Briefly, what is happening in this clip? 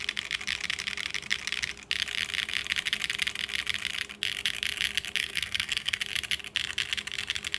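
Monokei x TGR Tomo keyboard with hand-lubed Geon Clear switches on an aluminum plate, no foam, clacking. First come separate presses of the modifier and stabilized keys.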